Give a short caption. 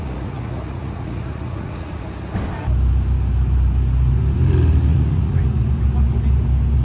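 Car engines running at low revs in slow street traffic: a loud, deep, steady rumble that rises and falls a little now and then.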